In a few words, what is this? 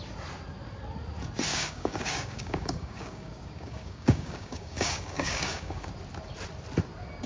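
shovel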